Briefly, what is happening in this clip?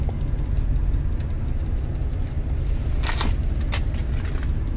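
Pickup truck engine idling, a steady low rumble heard inside the cab.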